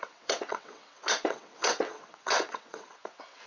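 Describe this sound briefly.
Sharp metal knocks on a go-kart wheel hub as a worn bearing is driven out.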